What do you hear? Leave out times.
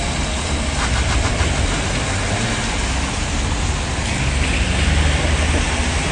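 Street traffic: cars passing on wet asphalt, a steady tyre hiss over a low engine rumble.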